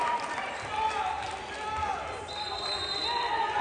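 Indoor volleyball gym between rallies: spectators and players chattering, with a ball bouncing on the hardwood floor. A short, high steady whistle sounds about two and a half seconds in.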